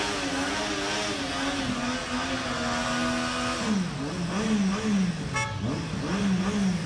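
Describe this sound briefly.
Triumph Daytona 675's three-cylinder engine revving hard during a burnout, the rear tyre spinning on the pavement.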